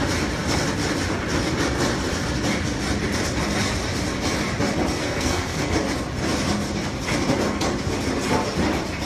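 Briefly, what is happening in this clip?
Heavy hail pelting a swimming pool and the patio around it: a dense, steady roar of impacts and splashing.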